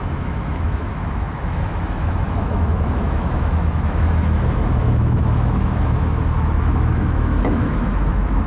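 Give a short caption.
Road traffic.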